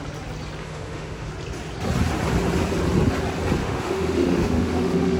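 Steady rain hiss. About one and a half seconds in, a much louder engine comes in with a steady hum over it and stays loud.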